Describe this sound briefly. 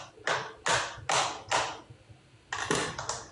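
Kitchen knife chopping strawberries on a cutting board.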